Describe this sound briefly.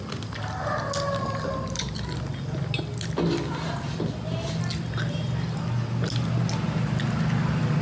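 Eating by hand from metal plates: scattered clicks and scrapes of fingers on the plates, with chewing and mouth sounds.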